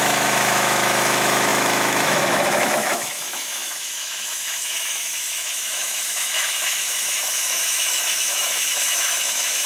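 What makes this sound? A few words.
air compressor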